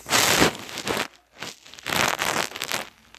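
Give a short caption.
Metal spatula scraping across a steel kadai as chopped vegetables are stir-fried: three main scraping strokes, the first the loudest, with lighter clicks and taps of the spatula between them.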